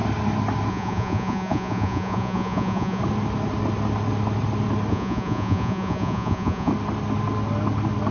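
Caterpillar D6R XL bulldozer's diesel engine running steadily, a low even drone that holds at one pitch and level.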